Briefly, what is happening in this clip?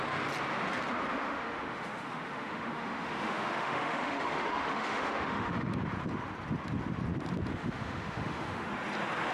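Road traffic.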